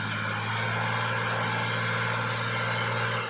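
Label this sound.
tractor engine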